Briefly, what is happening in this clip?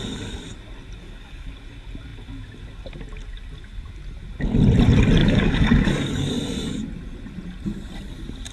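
A scuba diver's breathing through a regulator underwater.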